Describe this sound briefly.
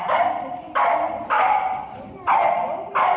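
A small dog barking sharply: six barks in quick, uneven succession.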